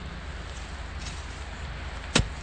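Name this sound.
hoe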